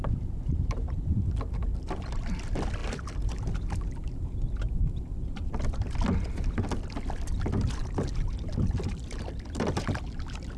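Water slapping and lapping against a plastic kayak hull in short, scattered slaps, over a steady low rumble.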